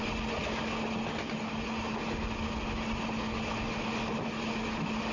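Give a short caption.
Taiwan Railways Chu Kuang express passenger train running along the rails, heard from its rear parlor car.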